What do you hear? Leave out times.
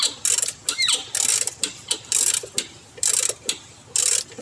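Hand ratchet wrench worked back and forth on a bolt.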